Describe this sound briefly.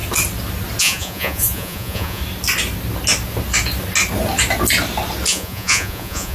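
Metal chopsticks and a fork clicking irregularly against stainless-steel plates, with the mouth sounds of two people chewing as they eat.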